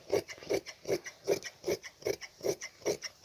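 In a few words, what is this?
scissors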